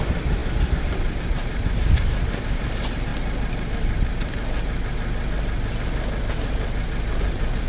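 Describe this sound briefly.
Plastic trash bags rustling and crackling as they are hauled out of a metal dumpster and dropped on pavement: a handful of short sharp crackles.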